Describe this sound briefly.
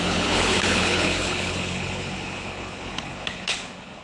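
A vehicle passing.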